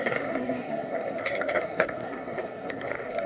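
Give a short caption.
Wind rush and road noise from a bicycle ride, picked up by a bike-mounted action camera.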